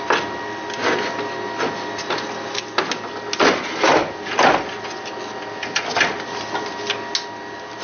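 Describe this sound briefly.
Clicks, knocks and clatter of car parts and hoses being handled, with a steady hum in the background and a few bits of indistinct talk.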